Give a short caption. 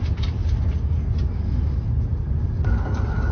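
Steady low rumble and hiss of a Hokuriku Shinkansen train running, heard inside the passenger cabin.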